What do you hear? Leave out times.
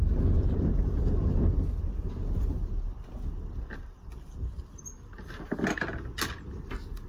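A shave hook scraping the lead seam clean on a flue pipe before welding, with a few sharp knocks as the pipe is handled. Under it runs a low rumble that swells and fades.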